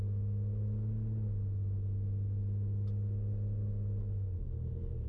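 Inside-the-cab drone of a 1987 Chevrolet S10's 2.8-litre V6 while driving, a steady low hum with road noise. About four and a half seconds in, the hum eases off.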